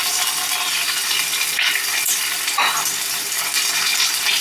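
Hot oil sizzling in a frying pan as turmeric-marinated mackerel pieces are laid in to fry. Under the steady high hiss come three brief sharp sounds about two to three seconds in.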